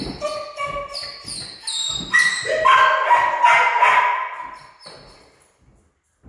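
A dog whining: a run of short high-pitched whimpers, then louder, longer whines from about two seconds in, dying away about two seconds later.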